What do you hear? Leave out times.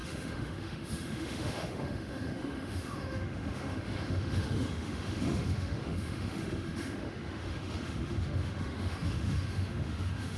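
Double-stack intermodal container cars rolling past at speed: a steady, loud rumble of steel wheels on rail, with a few sharper clanks along the way.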